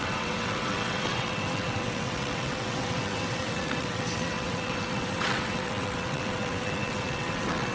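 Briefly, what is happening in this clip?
Joway P-3200EU sliding table panel saw running, its main and scoring blades spinning steadily while laminate-faced board is fed through and cut. A steady, even machine noise with a held tone.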